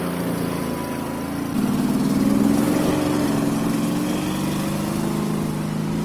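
Small engine of a homemade karakat all-terrain vehicle driving through snow. About one and a half seconds in it revs up and gets louder, then runs steadily and fades as the vehicle moves away near the end.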